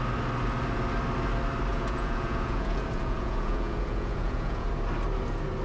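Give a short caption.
Fiatagri 100-90 tractor's six-cylinder diesel engine running steadily under way, heard from inside the cab.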